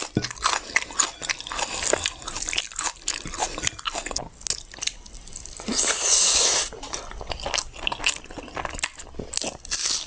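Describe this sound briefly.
Close-miked eating sounds from a lavalier mic: wet chewing and squishing of chickpea curry and rice eaten by hand, with crunchy bites of raw onion. Swallows of water come first.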